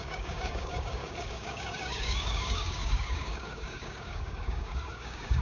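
RC rock crawler's small electric motor and drivetrain whining, wavering up and down in pitch as it crawls over steep rock. Wind rumbles on the microphone in low gusts.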